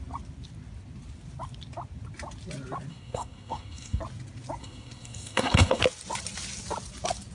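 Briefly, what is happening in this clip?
Backyard chickens making many short, scattered clucks as they scramble over a tomato hornworm.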